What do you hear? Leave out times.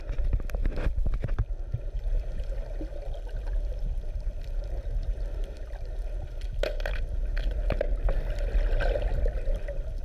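Muffled underwater rumble and water noise picked up by an action camera inside its waterproof housing, with scattered sharp clicks or knocks.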